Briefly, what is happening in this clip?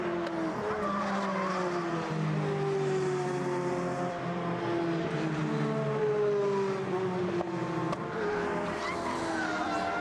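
Racing car engines running at speed trackside, their notes falling in pitch several times as cars brake or pass. Tyres squeal in places.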